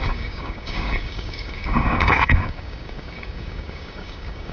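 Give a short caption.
Rustling and scuffing of dry leaves and brush close to a body-worn camera.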